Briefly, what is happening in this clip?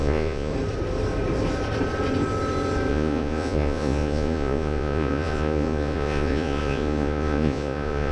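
Cat 390F excavator's C18 diesel engine running hard under load, with the steady whine of its hydraulic pumps as the boom and bucket work.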